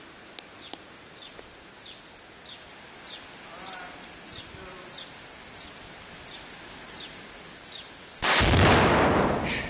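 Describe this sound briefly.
A rifle shot setting off an exploding target.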